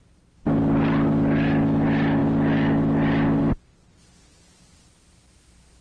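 A loud, sustained droning chord of many steady low tones, with a brighter upper part that swells a little under twice a second. It starts suddenly about half a second in and cuts off abruptly about three seconds later, leaving only a faint hiss.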